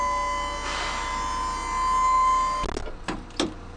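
The powered rear ramp door of a Pindad Anoa armoured personnel carrier closing: a steady, high-pitched whine from its hydraulic pump runs, then cuts off suddenly just before three seconds in. Three heavy metallic clunks follow as the ramp shuts and latches.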